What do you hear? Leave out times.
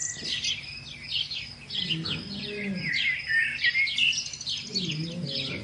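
A flock of small birds chirping and twittering without a break, a dense chatter of rapid high chirps.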